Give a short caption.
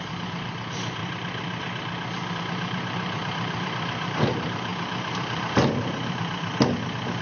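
Six-wheel dump truck's engine running steadily.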